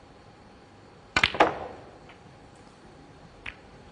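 A snooker cue tip striking the cue ball about a second in, followed a moment later by a sharp ball-on-ball click; near the end a smaller click as the cue ball reaches the balls again, against a quiet arena hush.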